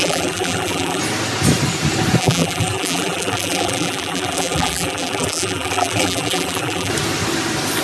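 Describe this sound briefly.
Scattered small clicks and taps of hand tools and small parts being handled during repair work on an iPhone 7 Plus, a few louder clicks among them, over a steady low hum.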